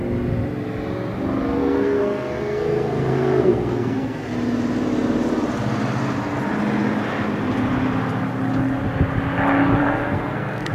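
Muscle car engine accelerating hard, its pitch climbing and dropping back several times as it works through the revs. The sound cuts off abruptly near the end.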